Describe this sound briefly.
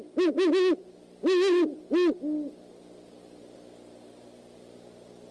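Great horned owl hooting.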